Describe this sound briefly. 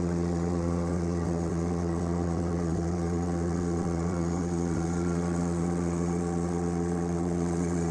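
John Deere 1025R compact tractor's three-cylinder diesel engine running at a steady speed as the tractor drives, heard from the operator's seat.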